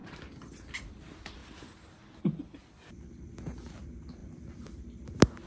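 Cats and a kitten padding and scampering about on floor mats, with a few faint taps, a soft thump about two seconds in, and one sharp knock about five seconds in.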